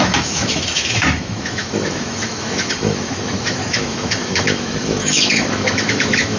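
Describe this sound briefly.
Hummingbirds at a feeder, giving irregular sharp chip calls.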